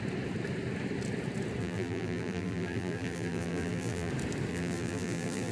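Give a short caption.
A sealcoat spray rig's engine-driven pump running steadily, with the hiss of asphalt sealer spraying from a hand wand onto the pavement.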